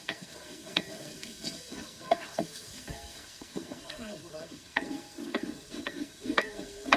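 Long wooden paddle stirring meat and onions in a large aluminium cooking pot: repeated clanks against the metal sides, each ringing briefly, at irregular intervals of about half a second to a second, over a faint sizzle of the food frying.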